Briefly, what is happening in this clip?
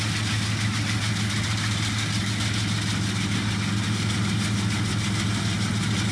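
New Holland TX36 combine harvester running steadily while cutting wheat.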